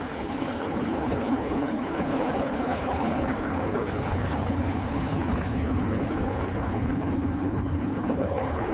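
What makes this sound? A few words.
jet engine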